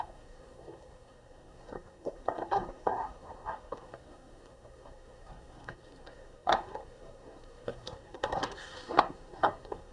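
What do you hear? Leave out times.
Scattered soft rustles and clicks of a cable being handled and pulled against the trolling motor's plastic head and coiled cord.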